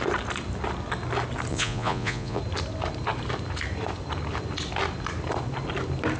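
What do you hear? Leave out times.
A person chewing and crunching food close to a clip-on microphone: wet chewing broken by irregular crisp crunches and mouth clicks, over a steady low hum.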